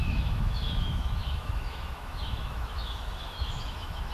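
Small birds chirping repeatedly, short quick calls, over a steady low rumble.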